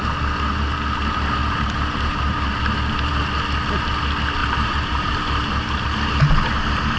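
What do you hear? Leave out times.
Jet ski engine running steadily while it tows an inflatable tube across the water.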